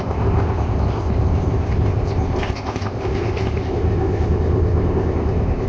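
Military truck running, heard from inside its canvas-covered cargo bed: a steady low engine rumble with the body knocking and rattling, and a steady whine joining about halfway.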